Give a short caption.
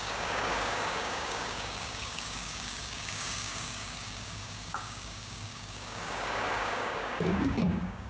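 Chicken pieces sizzling in an oiled metal frying pan while being stirred, a utensil clicking and scraping against the pan many times.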